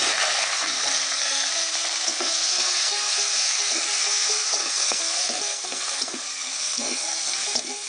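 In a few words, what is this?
frying food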